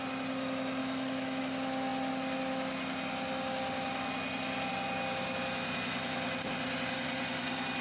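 Rollback tow truck's engine idling steadily close by.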